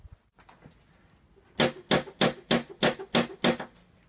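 A few faint footsteps, then seven quick, evenly spaced knocks on a front door, about three a second, starting a little before halfway.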